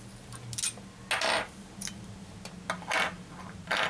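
Hard plastic GoPro mounts and extender bars clicking and clacking as they are handled and set down on a table: a handful of sharp knocks, the loudest about one and a half seconds in and just after three seconds.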